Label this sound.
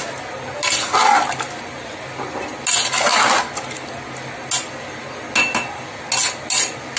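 cooking pot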